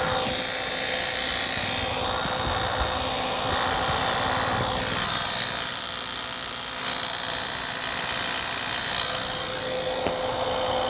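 Maruti Swift petrol engine running with the AC on, its AC compressor making a continuous, steady 'trr' whirring noise. The mechanic takes this for a mechanical fault inside the compressor, which also leaves the AC barely cooling.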